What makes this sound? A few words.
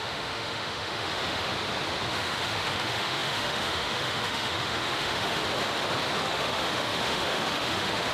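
stream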